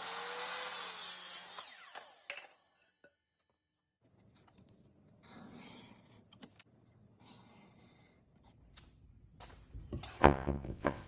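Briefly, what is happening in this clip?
Wood and a steel blade being handled on a wooden workbench: rubbing and scraping.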